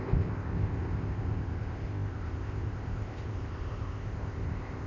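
Steady outdoor background noise with a strong low rumble, of the road-traffic kind.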